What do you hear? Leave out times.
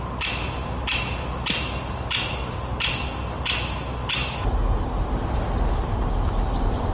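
Birds calling in a forest.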